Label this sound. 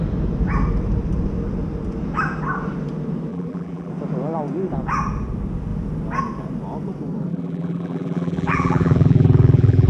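dog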